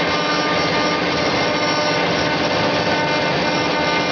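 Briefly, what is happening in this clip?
OMNI 1325 CNC router spindle running steadily with a whine while its bit carves a 3D relief into wood, the hiss of the cut mixed in.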